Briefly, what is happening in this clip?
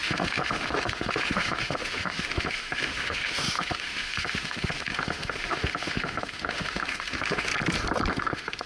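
Scott Aspect 35 hardtail mountain bike riding fast down a dirt singletrack: tyres rolling over dirt and roots, with continuous rapid clattering from the bike and wind rushing over the microphone.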